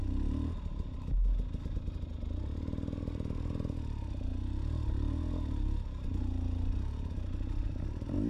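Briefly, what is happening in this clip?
Fuel-injected two-stroke engine of a KTM EXC TPI dirt bike, heard from the rider's position, revving up and down over and over as the throttle is opened and closed.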